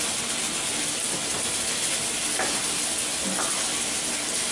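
Chopped tomatoes, onion and jalapeño sizzling in a hot frying pan while a wooden spoon stirs them, with a couple of soft knocks of the spoon against the pan.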